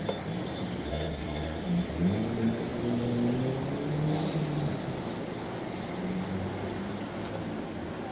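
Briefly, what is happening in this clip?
Street traffic noise.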